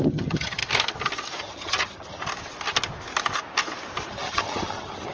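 Irregular clicks, knocks and rustling as the spare-tire tools are handled in a minivan's rear storage compartment, with one sharp click near the end.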